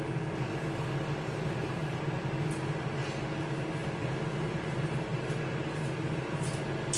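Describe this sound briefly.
Steady low hum of a countertop air fryer oven running with its fan on, with a few faint clicks from handling on the counter.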